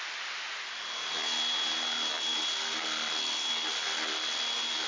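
Rain hissing for about a second, then an electric random orbital sander running steadily on plywood with a high, even whine.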